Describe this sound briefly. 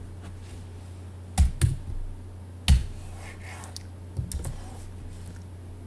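Computer keyboard being typed on: a handful of separate keystroke clicks at uneven intervals over a steady low hum.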